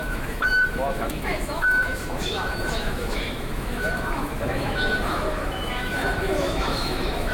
Jinzhou St., Zhongshan Dist. - walking in the Street
walking in the Street, Traffic Sound, From the park to the MRT station, Binaural recordings, ( Keep the volume slightly larger opening )Zoom H4n+ Soundman OKM II